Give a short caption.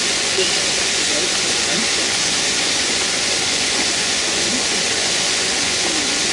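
Steady, even hiss of outdoor background noise, with faint voices talking in the distance now and then.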